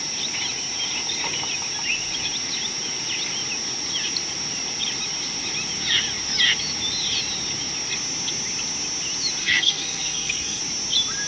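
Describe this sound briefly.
Natural bush ambience: many short bird chirps and calls over a steady high-pitched insect drone and a low background hiss.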